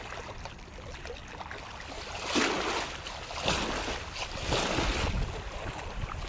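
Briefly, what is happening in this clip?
Wind buffeting the microphone over the rush of muddy floodwater running down a shallow channel.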